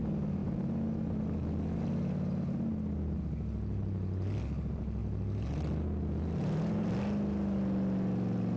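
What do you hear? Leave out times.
Chevrolet 350 small-block V8 running in a 1979 Chevrolet Blazer, heard at the tailpipe. The engine is revved up and let back down again and again, so the exhaust note rises and falls throughout.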